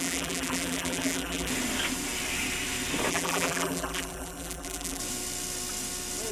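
Railway couplers meeting as a locomotive is coupled to a carriage: a brief clattering rattle about two and a half seconds in, over a steady engine hum.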